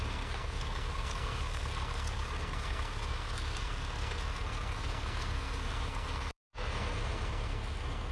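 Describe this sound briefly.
1965 Allis-Chalmers ED40's 2.3-litre four-cylinder diesel engine running steadily under load as the tractor pulls a two-furrow trailed plough.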